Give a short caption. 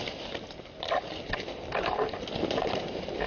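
Footsteps and body pushing through dry brush: leaves rustling and twigs crackling and snapping underfoot at irregular intervals.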